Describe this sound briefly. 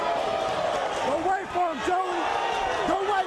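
Crowd of spectators shouting and yelling over one another at a live MMA fight, with a few sharp thuds among the voices.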